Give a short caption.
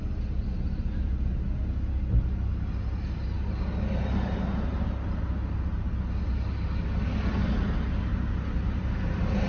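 Car engine idling, heard from inside the cabin as a steady low rumble while the car sits nearly stationary.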